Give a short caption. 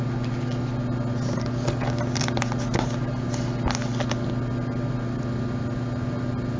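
Topps Chrome trading cards being handled and set down: a few soft clicks and taps.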